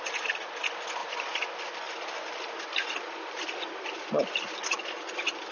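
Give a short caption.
Steady in-cab running noise of a 1995 Subaru Sambar mini truck at road speed, with a faint steady whine and many small clicks and rattles.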